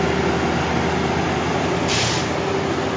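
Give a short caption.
GO Transit bilevel passenger coaches rolling along the rails with a steady rumble. A few sharp clicks sound over it.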